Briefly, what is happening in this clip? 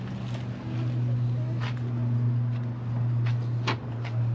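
A running engine: a steady low hum with a few faint clicks over it.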